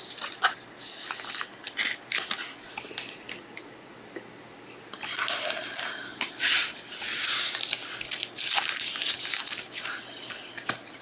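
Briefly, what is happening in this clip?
Trading cards and thin plastic card sleeves being handled: faint bursts of rustling and crinkling as cards are slid into sleeves and shuffled, with a few sharp clicks and taps.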